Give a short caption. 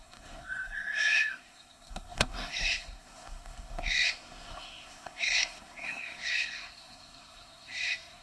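Yellow-headed caracara (carrapateiro) calling.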